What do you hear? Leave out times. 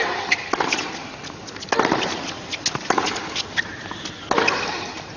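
Tennis rally on a hard court.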